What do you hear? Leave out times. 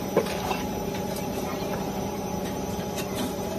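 A workshop machine running with a steady hum, with a few short scrapes and knocks of a metal shovel digging through ground plastic in a metal bin.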